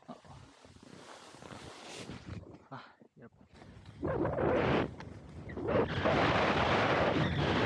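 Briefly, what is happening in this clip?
Wind rushing over a camera microphone during a fast downhill run on snow.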